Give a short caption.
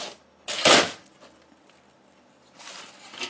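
Handling clatter of a perforated nonstick air-fryer basket against a foil-covered wire cooking rack as ground beef is tipped out of it.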